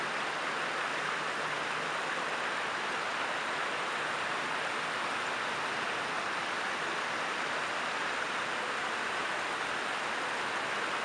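Creek water rushing over a shallow rocky riffle, a steady even rush.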